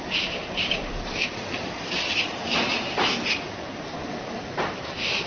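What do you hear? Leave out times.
Metal comb scraping through hair against the scalp in short, irregular scratching strokes, loosening dandruff flakes.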